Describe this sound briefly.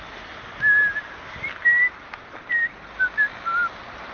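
A person whistling a wandering tune of short notes and little glides, with a few low thumps on the microphone.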